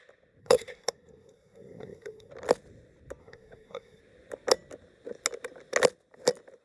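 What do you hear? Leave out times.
A .22 rimfire rifle firing a long, irregular string of sharp shots, some singly and some in quick runs of two to four.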